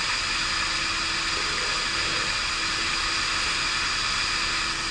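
Steady hiss of background noise with a faint, even hum underneath: room tone, with no distinct sound.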